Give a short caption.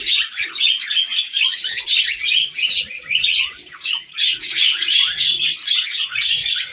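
Budgerigars chattering and warbling: dense, rapid chirps in long bouts, with a couple of brief lulls.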